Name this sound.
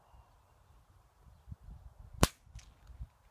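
gunshot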